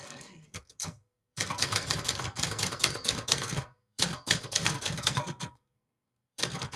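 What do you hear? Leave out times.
Keystrokes of a 1960s Brother Charger 11 manual portable typewriter: runs of rapid typebar strikes broken by a few short pauses.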